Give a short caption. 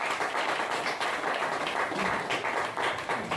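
Audience applauding.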